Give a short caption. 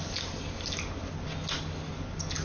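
A person eating from a bowl with a spoon close to the microphone: chewing.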